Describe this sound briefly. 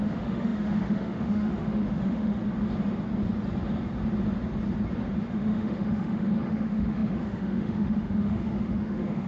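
Container freight train hauled by two E494 electric locomotives running across a viaduct: a steady rumble of wagons on the rails with a constant low hum.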